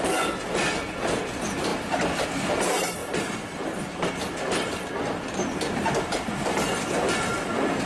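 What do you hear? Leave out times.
Passenger coaches of a train rolling past close by: steel wheels clattering over rail joints, with a thin wheel squeal at times.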